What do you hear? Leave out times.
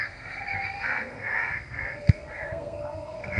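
A flock of crows cawing.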